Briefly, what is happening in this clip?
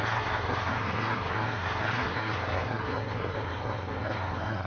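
Small petrol engine running steadily at constant speed, a continuous low drone.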